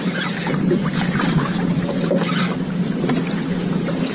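Choppy sea water splashing and lapping against a fishing kayak's hull, with scattered small clicks and knocks. A steady low hum runs underneath.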